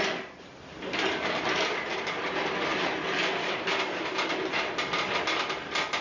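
Steel engine crane rolled on its casters across a concrete floor, rattling and clattering, with heavy steel parts knocking and scraping as they are moved.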